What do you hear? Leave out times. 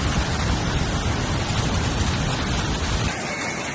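Flood-swollen, muddy waterfall rushing hard: a loud, steady wash of water noise.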